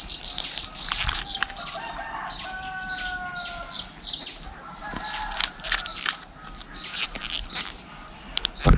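A rooster crows in the background about one and a half to three and a half seconds in, over a steady high shrilling of insects. About eight and a half seconds in there is a single sharp snap, the slingshot's rubber bands releasing on a shot.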